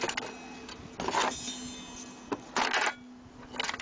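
Knocks and rattles of an old wall clock's brass movement being handled in its wooden case, four bouts, each leaving a metallic ringing that hangs on.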